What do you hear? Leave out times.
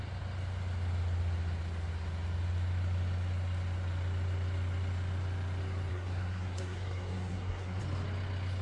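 John Deere 310SL backhoe loader's diesel engine running steadily while the hydraulics move the backhoe boom and bucket, with a few sharp metal clunks from the backhoe.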